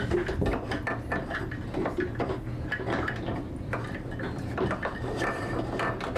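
Seawater spurting up through an open through-hull fitting into the bilge after the tri-sensor is pulled out, splashing and spattering with irregular clatter as hands work at the fitting.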